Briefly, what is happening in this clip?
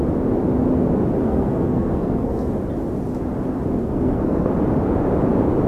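Steady low rumble of wind during heavy snowfall.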